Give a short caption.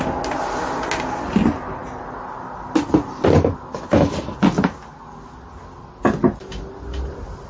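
Sliding glass doors of a reptile terrarium moving along their track with a soft scrape.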